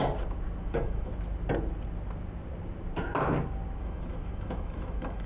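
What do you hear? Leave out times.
Scattered clicks, scrapes and knocks of pliers and a screwdriver working on the white plastic housing of a washing machine's drain pump as its fitting and hoses are worked loose.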